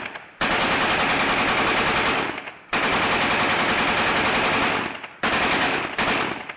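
Automatic gunfire in rapid bursts: a short burst, then two long continuous bursts of about two seconds each, then two shorter bursts, each trailing off into echo.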